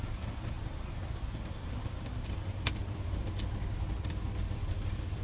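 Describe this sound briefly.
Pancakes frying in oil in a nonstick pan: a steady sizzle with fine crackling, and a spatula now and then scraping under them.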